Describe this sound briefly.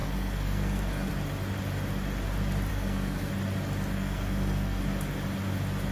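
Semi truck's diesel engine idling steadily.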